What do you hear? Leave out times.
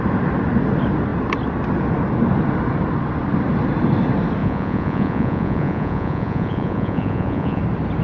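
An elevated MRT train running past on the viaduct, a steady rushing rumble of the train on its rails.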